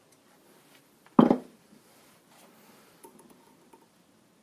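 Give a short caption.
Hand-work handling noises at a stopped wood lathe as silver wire is pressed into the grooves of a turned rosewood piece.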